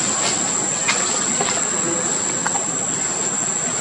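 Steady high-pitched drone of insects, with three faint clicks in the first three seconds.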